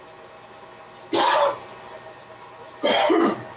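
A woman clearing her throat with two short coughs, about a second and a half apart, the second one louder.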